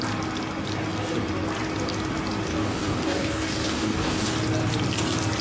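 Dried snakehead fish frying in a pan of oil, the oil sizzling and crackling with many small pops while it is still coming up to heat. A steady hum runs underneath.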